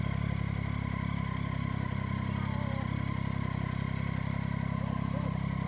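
Motorcycle engine running at a steady low speed as the bike rolls slowly along: an even, low drone with a fast, regular pulse and no revving.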